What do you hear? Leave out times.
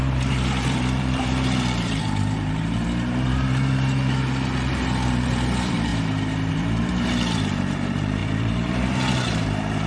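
Stump grinder engine running under load, its pitch dipping again and again as the cutter wheel bites into the stump and recovering between cuts, with rasps of grinding now and then.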